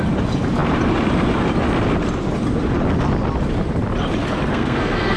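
Intamin spinning roller coaster car running along its track: a loud, steady rumble and rattle of the wheels, with wind buffeting the microphone.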